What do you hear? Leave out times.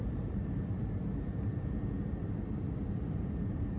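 Steady cabin roar of an Airbus A319 on final approach, heard from a seat beside the wing: CFM56 turbofans at approach thrust and rushing airflow, deep and even, with a faint high whine that comes and goes.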